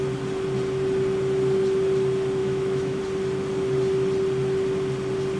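BKN-S82 commercial soft ice cream machine running as it dispenses soft serve without stopping: a steady mechanical hum with one strong, even tone above it.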